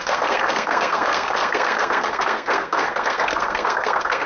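A small audience applauding, many hand claps running together into a steady clatter.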